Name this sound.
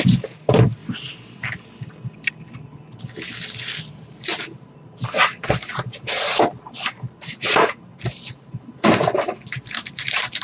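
packaging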